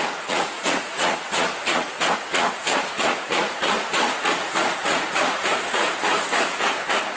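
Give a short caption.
Steam locomotive pulling a passenger train away, its exhaust chuffs coming evenly and gradually quickening.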